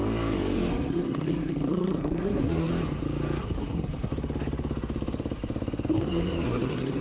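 Yamaha dirt bike engine revving up and down in short bursts while the bike is worked up rock ledges. It drops back to a slow, chugging low-rev run in the middle and revs again near the end.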